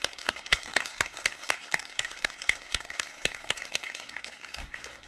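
Crowd applauding, with a few close hands clapping sharply over the wider clapping, which thins out near the end.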